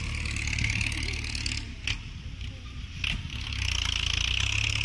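Farm tractor's diesel engine running steadily at a distance as it pushes soil, under a steady high hiss that grows louder about four seconds in; two sharp clicks at about two and three seconds.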